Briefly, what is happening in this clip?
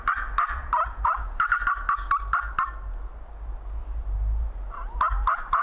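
Wild turkey gobbling.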